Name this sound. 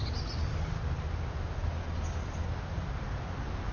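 songbird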